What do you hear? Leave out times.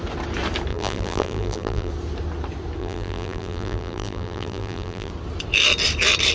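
A hardness-test file scraped across the edge of a freshly quenched bearing-steel knife blade to check its hardness.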